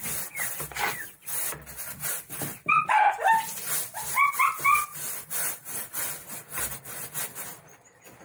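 Repeated scraping and rubbing on the wooden slats of a chicken cage as it is cleaned. An animal cries out loudly about three seconds in, then gives three short calls a second or so later.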